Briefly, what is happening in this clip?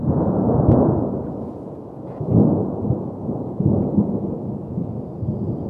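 Thunder.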